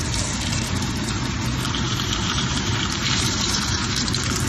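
Dumplings frying in oil in a cast-iron skillet: a steady sizzle with fine crackles over a low hum.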